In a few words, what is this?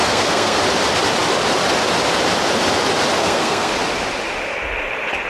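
stream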